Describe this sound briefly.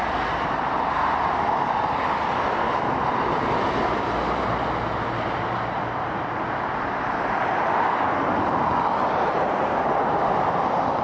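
Steady dual-carriageway traffic noise: tyres and engines of lorries and cars passing below, swelling and easing as vehicles go by.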